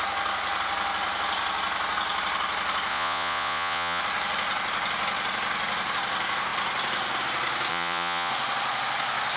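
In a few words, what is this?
motorcycle engine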